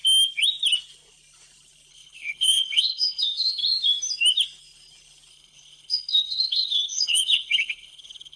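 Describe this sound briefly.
Oriental magpie-robin (kacer) singing.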